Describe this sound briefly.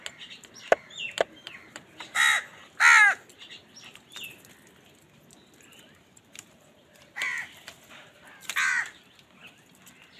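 House crows cawing.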